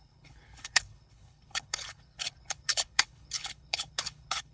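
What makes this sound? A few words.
spoon and bowl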